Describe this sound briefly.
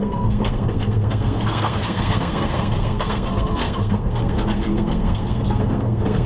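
Subaru rally car engine running, heard inside the cabin, with loose gravel rattling and pinging against the underbody as it drives a gravel stage.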